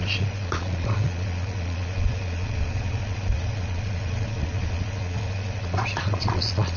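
Steady low background hum, with a faint click about a second in and a quick run of faint clicks near the end.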